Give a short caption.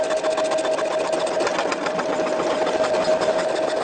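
Power hacksaw cutting a scrap metal bar under coolant.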